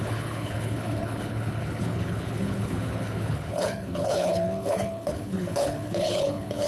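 Jaggery syrup simmering with a steady hiss in an aluminium pot. About halfway in, a metal spoon starts scraping against the pot in quick repeated strokes as flour is stirred into the syrup.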